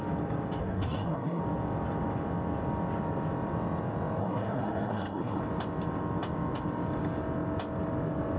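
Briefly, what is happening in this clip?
Airbus A320's jet engines at high power during the takeoff roll, heard from inside the cabin: a loud, steady rumble with several steady engine tones.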